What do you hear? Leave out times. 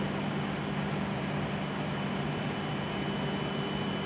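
W7 series Shinkansen train standing at the platform after arriving, its onboard equipment running with a steady low hum and a faint high whine.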